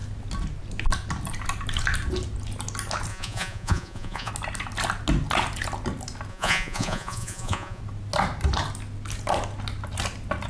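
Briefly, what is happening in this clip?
Wet slime squished and pressed by hand: dense, irregular wet clicks, crackles and drips.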